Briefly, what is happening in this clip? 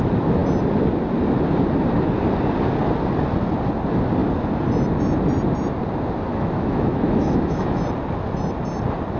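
Wind rushing over the microphone in flight under a paraglider.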